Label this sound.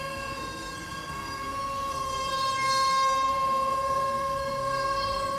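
milling machine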